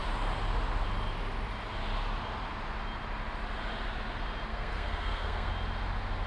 Olof-Palme-Damm, Kiel, Deutschland - Traffic and road works
Traffic on and below a bridge, one lane below the bridge is closed because of road works, trucks delivering asphalt waiting for discharging.
Binaural recording, Zoom F4 recorder, Soundman OKM II Klassik microphone
Kiel, Germany, 4 September 2017, ~19:00